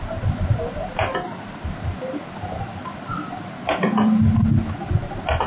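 A few sharp clicks in small clusters, spaced a couple of seconds apart, over faint room noise. A short low steady tone comes in under the second cluster.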